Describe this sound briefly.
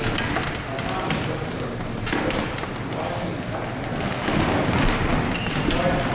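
Indistinct background voices murmuring, with a few short, sharp taps and knocks scattered through.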